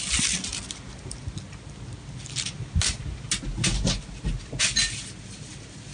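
Crinkle ball crinkling in several short bursts as it is tossed and chased across the floor, with one sharp tap about three seconds in, the loudest sound.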